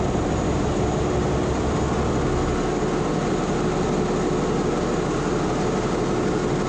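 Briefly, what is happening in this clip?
HiMSEN marine diesel generator engine, freshly started, running at 720 rpm with no load, heard close up in the engine room as a steady drone with a steady tone through it.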